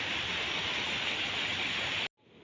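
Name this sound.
noise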